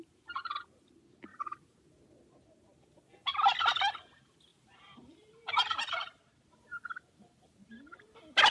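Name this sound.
turkey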